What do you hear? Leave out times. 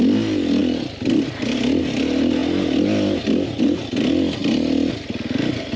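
2021 Sherco 300 SEF single-cylinder four-stroke dirt bike engine, revving up and down again and again as it is ridden over rocky trail, with occasional sharp knocks.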